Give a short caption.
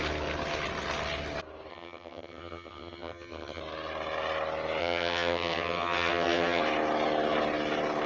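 Clerget 9B nine-cylinder rotary engine of a reproduction Sopwith Triplane droning in flight, its pitch drifting slowly down and up as the aircraft passes.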